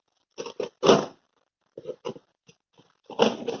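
Short scraping and tearing sounds of a small hand tool being dragged along the taped seam of a cardboard shipping box to slit it open, in three brief bursts. A voice starts near the end.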